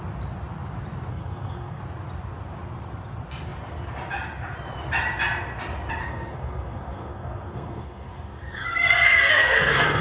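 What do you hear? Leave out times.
Metal pipe arena gate being worked by hand: a few light metallic clanks from the latch.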